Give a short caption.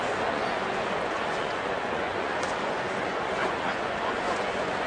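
Ballpark crowd chatter: a steady, even hum of many indistinct voices with no single sound standing out.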